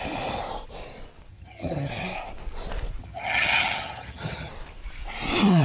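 A man on all fours breathing hard in rasping, snorting breaths, with two low falling groans, the second louder near the end. He is in a trance-like state that the programme presents as spirit possession.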